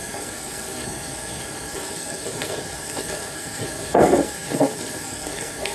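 Two knocks about half a second apart, the first much louder, as bottles and containers are handled on a kitchen counter, over a steady faint hiss.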